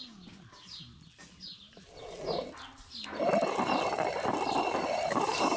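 Stone hand quern grinding wheat: the upper millstone, turned by its wooden handle, sets up a loud, continuous rough grinding of stone on stone and grain starting about three seconds in. Before that, small birds chirp in short repeated calls.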